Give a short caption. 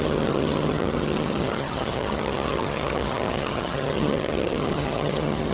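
Surf washing up on the beach, with wind rushing over the microphone in a steady noise.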